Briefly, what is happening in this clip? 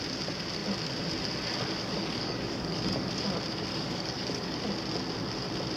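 Heavy rain hitting a moving car's windshield and body, mixed with steady engine and wet-road tyre noise, heard from inside the cabin. The noise is constant hiss throughout.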